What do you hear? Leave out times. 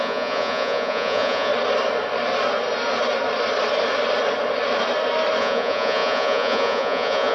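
Steady crowd noise of a baseball stadium crowd, a continuous even hum with no single standout sound.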